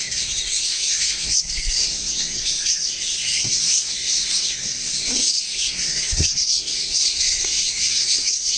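A flock of lovebirds chattering: dense, continuous high-pitched chirping from many birds at once, with a few faint knocks mixed in.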